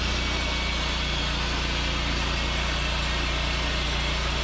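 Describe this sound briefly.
Wood-Mizer LT40 portable band sawmill running steadily under load as its band blade saws a board off a white pine log.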